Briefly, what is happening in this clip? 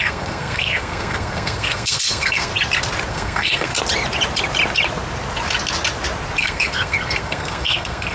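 Small birds chirping, many short high chirps scattered irregularly throughout, over a faint steady outdoor background.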